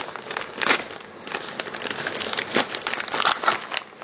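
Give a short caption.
An envelope being torn open by hand and its contents handled: irregular crinkling and crackling of paper and packaging.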